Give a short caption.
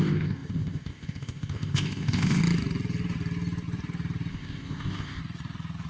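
Small dirt bike's engine running as it is ridden, its pitch rising and dipping with the throttle.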